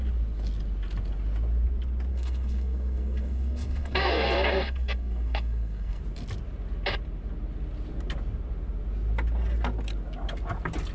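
An off-road 4x4's engine drones low and steady at crawling speed, heard from inside the cab, with scattered knocks and rattles as the vehicle bumps over a rough, rocky dirt trail. A brief squeal sounds about three and a half seconds in.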